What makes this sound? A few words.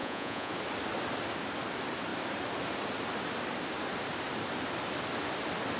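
waterfall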